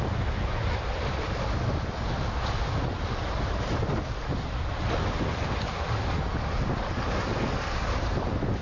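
Small waves breaking and washing up onto a sandy beach, with wind rumbling on the microphone throughout.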